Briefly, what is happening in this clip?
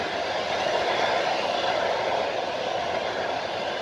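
Long-distance passenger coaches rolling past, their wheels on the rails making a steady rushing noise with no distinct clickety-clack rhythm.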